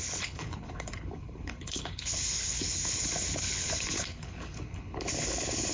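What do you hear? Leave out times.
Airbrush being cleaned out.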